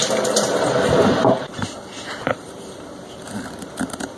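Water spraying from a kitchen faucet's pull-out spray head onto a face. It stops about one and a half seconds in, followed by a few faint knocks.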